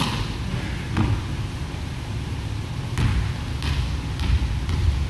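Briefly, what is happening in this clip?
Volleyball bouncing on a hardwood gym floor.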